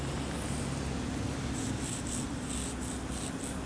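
Sidewalk chalk scratching on rough asphalt pavement: a quick run of short, scratchy strokes from about two seconds in to near the end, as letters are written. Under it runs a steady low background hum.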